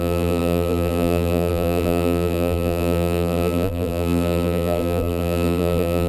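Volvo Penta V8-270-C-A V8 sterndrive boat running steadily at cruise, about 3600 RPM and 27 knots, heard from inside the cabin: a steady low rumble with a steady tone over it.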